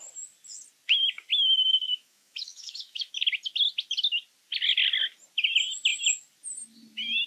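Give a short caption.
European robin singing: a long run of short, high, warbling and trilling phrases, each different, separated by brief pauses.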